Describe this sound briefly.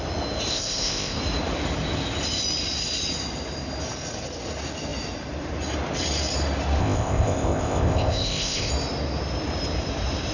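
Freight train of autorack cars rolling past on a curve, its wheels squealing against the rail in high, wavering tones that come and go over a steady rolling rumble.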